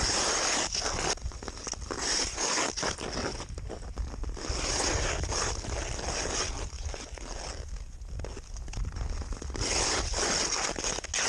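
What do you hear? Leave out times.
Ice-skate blades scraping over snow-dusted natural lake ice, stroke after stroke.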